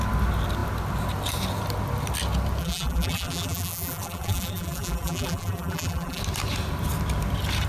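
Small plastic kit parts handled and pressed together: light clicks and taps of plastic pins being pushed onto the pegs of Strandbeest fan blades, with two sharper clicks about five and a half seconds in, over a low steady hum.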